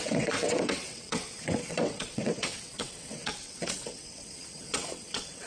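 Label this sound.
tool strikes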